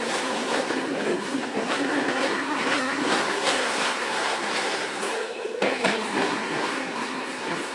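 Hard plastic wheels of toddlers' toy push walkers rolling and rattling over a ceramic tile floor, a steady clattering rumble with many small knocks that eases slightly near the end.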